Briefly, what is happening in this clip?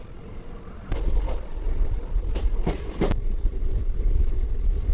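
Indian passenger train running, heard from the coach doorway.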